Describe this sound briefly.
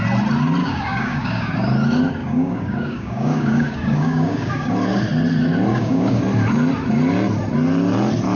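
A rear-wheel-drive car spinning in tight circles with its engine held at high revs, the revs swinging up and down over and over as the rear tyres spin and smoke. Short, high tyre squeals come and go a few times.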